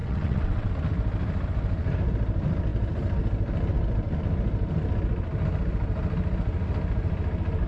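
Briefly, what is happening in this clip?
Boat motor running steadily as the wooden boat moves under way, with water rushing and splashing against the hull.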